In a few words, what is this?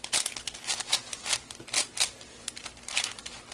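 Rubik's cube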